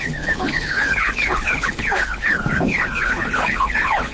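Hens clucking quietly as they feed, a string of many short rising and falling calls in quick succession.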